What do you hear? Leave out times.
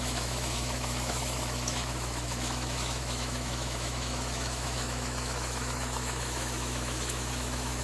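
Tractor engine running with a boom-mounted hydraulic olive tree shaker: a steady low hum with several fixed tones.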